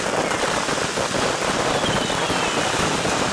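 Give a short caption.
Many fireworks going off at once in a dense, continuous crackle and popping.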